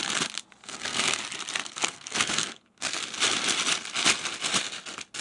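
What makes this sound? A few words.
plastic bag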